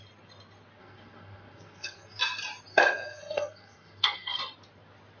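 Metal kitchen utensils and dishes clinking together in a few short clattering bursts, loudest about two and a half seconds in, with a last faint clink near the end.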